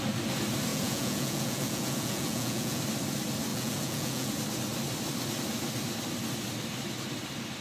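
Several field drums playing one continuous roll. It starts sharply, holds steady and eases off a little towards the end.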